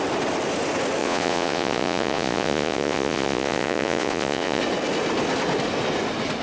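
Passenger train cars rolling past: a steady rush of steel wheels on rail.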